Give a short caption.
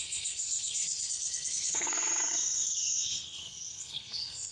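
Birdsong.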